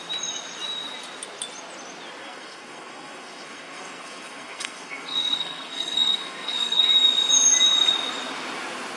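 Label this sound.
ambient noise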